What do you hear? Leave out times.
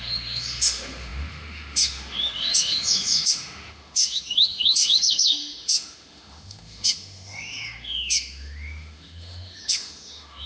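Brown-plumaged double-collared seedeaters (coleiros) in two cages, trading bursts of short, sharp, high chirps in a singing contest.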